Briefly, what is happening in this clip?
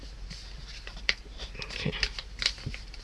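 A sheet of printing paper being folded and creased by hand: faint rustling.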